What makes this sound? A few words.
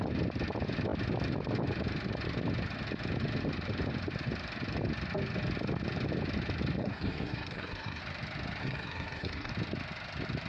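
tractor engine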